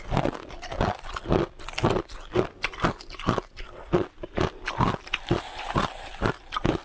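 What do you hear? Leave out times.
Crushed ice being bitten and chewed close to the microphone.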